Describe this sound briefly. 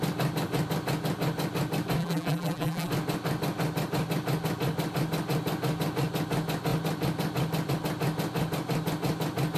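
CNY E960 computerized embroidery machine stitching a design: the needle bar running at a steady, rapid, even rhythm.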